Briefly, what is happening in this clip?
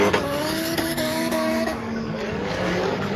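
Drift cars' engines revving hard, their pitch swinging up and down again and again as the cars slide.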